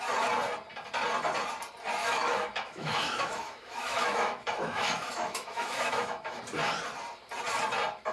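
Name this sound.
cable machine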